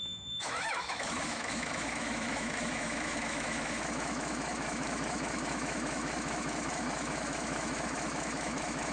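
Cummins 6BTA 5.9 marine diesel, a turbocharged inline six, being started: it cranks for about a second and a half with a thin high whine, catches, and then runs steadily.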